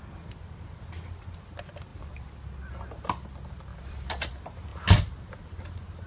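Plastic replacement fuel pump module being handled and set into the fuel tank opening: scattered light clicks, then one sharp knock a little before five seconds in, over a low steady rumble.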